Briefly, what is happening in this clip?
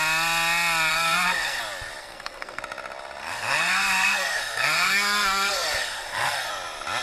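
Small top-handle chainsaw cutting through palo verde limbs.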